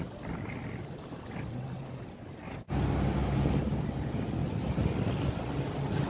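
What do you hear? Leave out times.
A large river barge's engine running steadily as it pushes into a sluice gate, with water rushing and churning around the hull.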